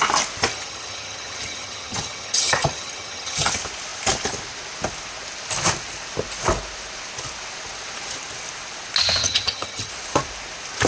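Footsteps approaching through dry fallen leaves and over loose stone slabs, an uneven crunch about every second. One sharp crack about nine seconds in is the loudest sound.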